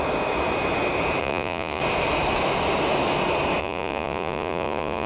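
Boeing 787-10 jet engines at low taxi power as the airliner rolls slowly: a steady rushing noise with a thin, steady high whine.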